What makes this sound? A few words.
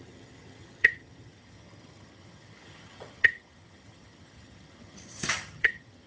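tick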